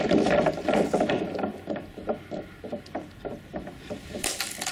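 Firework rocket climbing away after being fired from a rubber-band launch tower: a hissing, crackling rush that fades over about two to three seconds. A single sharp crack comes near the end.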